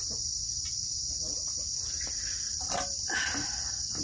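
A steady, high-pitched chorus of crickets, with a couple of light knocks about three seconds in.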